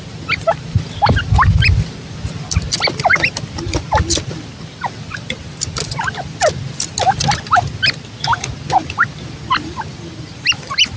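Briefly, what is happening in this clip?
Francolins giving soft, short clucking notes, scattered irregularly, mixed with quick ticks and clicks as they peck at the soil.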